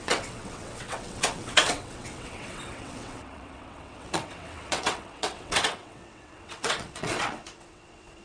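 Scattered short knocks and clicks, about a dozen at irregular intervals, some in quick pairs.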